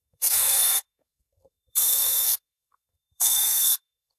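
Milwaukee Fuel cordless ratchet running in four short bursts of about half a second each, roughly a second and a half apart, spinning out the bolts of a BMW N42 VANOS unit.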